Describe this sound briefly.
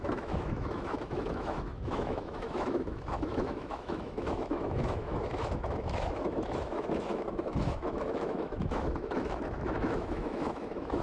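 Wind rumbling on the microphone, with footsteps crunching through snow in a quick, uneven series.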